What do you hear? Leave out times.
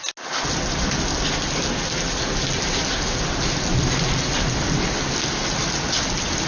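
Heavy rain pouring down as a steady hiss, with scattered sharper drop hits.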